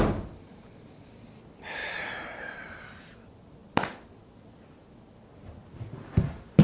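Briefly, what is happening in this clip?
Scattered thumps and knocks in a small room.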